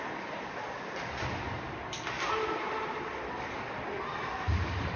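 Ice hockey play in an arena: a steady hiss of skating and crowd noise with faint voices, two sharp clacks about two seconds in, and a low thud near the end.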